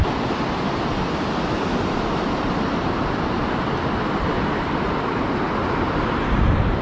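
Steady wash of surf and wind on an open beach, with wind buffeting the microphone briefly at the start and again near the end.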